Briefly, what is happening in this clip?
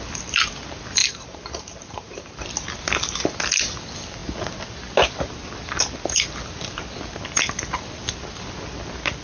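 Close-miked eating of roast chicken wings.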